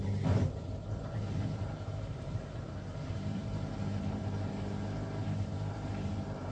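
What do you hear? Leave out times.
Beko bPRO500 washing machine running its first calibration cycle: a steady electric hum with water rushing, starting suddenly.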